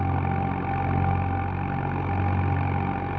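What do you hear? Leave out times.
Ghazi 65 HP tractor's diesel engine running steadily under load, driving a wheat thresher: a low throb that pulses regularly, under a steady, slightly wavering whine.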